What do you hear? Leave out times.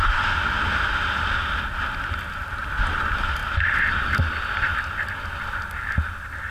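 Skis sliding over snow with a steady hiss, with irregular low thumps and wind buffeting on the action camera's microphone.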